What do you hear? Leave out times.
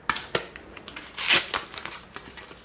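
Scissors cutting through a cardboard packaging sleeve and the clear plastic blister tray holding the RAM modules crinkling as it is pulled out: a scatter of small clicks and rustles.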